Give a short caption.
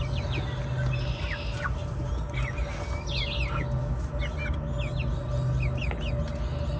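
Backyard hens clucking and calling quietly as they peck at cranberries, with scattered short clicks, over a faint steady hum.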